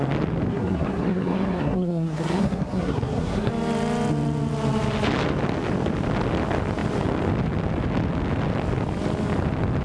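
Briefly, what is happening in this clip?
Quadcopter drone's electric motors and propellers whining steadily, several pitches that glide up and down as the drone changes speed and turns.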